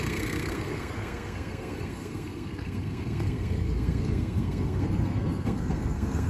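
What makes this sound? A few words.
motorcycle engine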